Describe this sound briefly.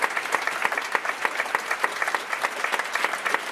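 Large audience applauding in a theatre, a dense, steady clatter of many hands clapping that keeps on without a break.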